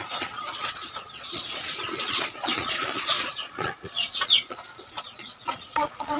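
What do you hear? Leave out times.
Chickens clucking softly at a feeder, with scattered sharp taps of beaks pecking grain from plastic feed trays.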